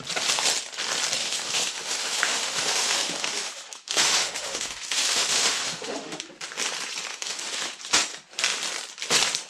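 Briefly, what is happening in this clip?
Sealed plastic bags of Lego pieces crinkling and rustling as they are pulled from the box and handled.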